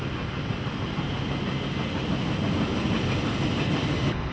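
Passenger train running past on the tracks: a steady noise of wheels on rails that builds up, with its hiss cutting off abruptly about four seconds in.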